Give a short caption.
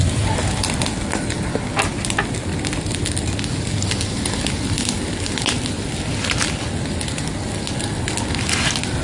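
Scattered sharp clicks and light crackling from a small charcoal grill as metal tongs move chicken feet on its wire rack.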